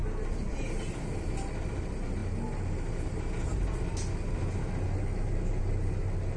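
Mercedes-Benz O530 Citaro city bus heard from inside the cabin while driving: a steady low drone of the diesel engine and drivetrain, recorded from a seat over the ZF gearbox. A single short click comes about halfway through.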